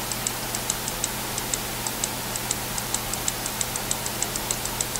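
Computer mouse button clicked over and over in quick succession: faint light clicks, about four or five a second, over a low steady hum.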